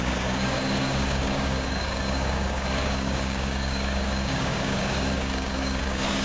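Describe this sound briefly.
Twin-turbine Agusta A109 helicopter starting up. A turbine whine rises in pitch and grows louder.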